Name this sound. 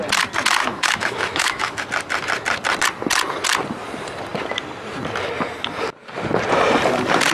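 camera shutter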